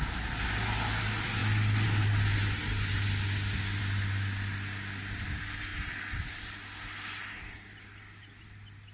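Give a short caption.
Cars driving past on a country road.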